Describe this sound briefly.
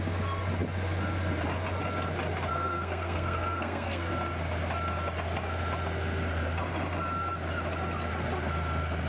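Komatsu D37E-2 crawler dozer's six-cylinder 6D95L diesel running steadily as the machine drives, with clanking from its steel tracks.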